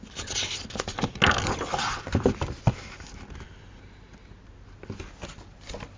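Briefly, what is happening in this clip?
Pages and cover of a hardcover picture book being handled and turned.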